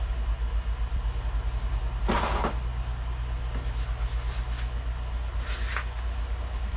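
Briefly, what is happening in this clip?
Rummaging through a storage crate for a record.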